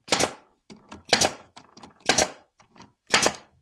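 Nail gun firing four nails into cedar picket boards, one shot about every second, each a sharp loud crack.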